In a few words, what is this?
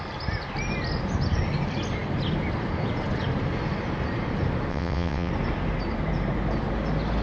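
ambient noise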